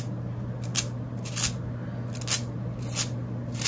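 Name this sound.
paintbrush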